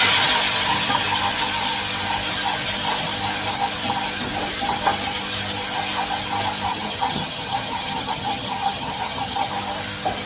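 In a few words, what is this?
frying food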